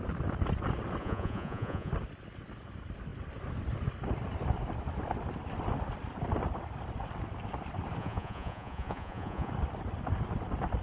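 Truck driving along a road: engine and road noise mixed with rushing wind on the microphone, dipping briefly about one and a half seconds in and building again.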